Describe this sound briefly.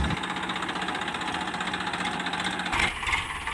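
Engine running sound, steady within each stretch, changing abruptly several times at cuts. Two louder stretches carry a steady higher whine.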